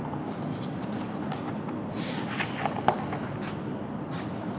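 Paper rustling and light handling clicks as a picture-book page is turned and the book moved, with one sharp tap a little after three seconds in.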